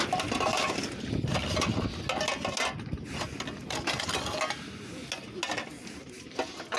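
Old metal tins clinking, clattering and scraping against one another as a hand rummages through them in a wicker basket, in short irregular bursts of rattling throughout.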